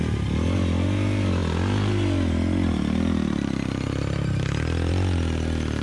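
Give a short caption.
Dirt bike engine revving up and down again and again as the throttle is worked in short bursts, climbing a steep, rocky trail.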